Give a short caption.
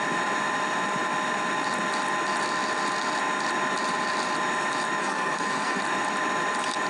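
Steady background hum and hiss with a few fixed whining tones, like a running fan or appliance.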